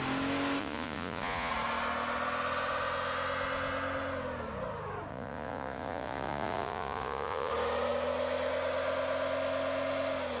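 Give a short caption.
Car and pickup engines revving hard in burnouts, the wheels spinning.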